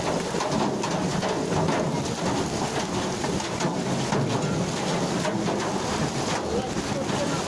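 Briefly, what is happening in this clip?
Hailstorm: hailstones and rain pelting down together in a loud, steady, dense clatter of countless small impacts.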